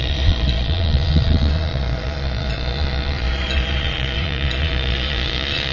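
Steady low hum of a distant Korail 7500-class diesel locomotive engine running as the train approaches, with wind buffeting the microphone in the first couple of seconds.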